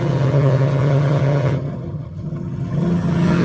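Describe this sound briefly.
Rock-crawling Jeep's engine revving under load as it climbs a steep rock ledge: several revs that rise and fall, a quieter stretch early on.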